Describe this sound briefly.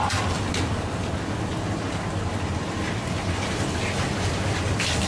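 Irregular hissing splashes of water from a running garden hose, with rustling as the hose is pushed among stiff succulent leaves.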